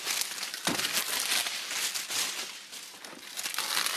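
Plastic shrink wrap crinkling and crackling as a wrapped cardboard tool-kit box is handled and turned over, with a knock about a second in.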